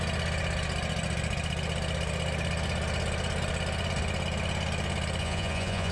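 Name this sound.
lawn mower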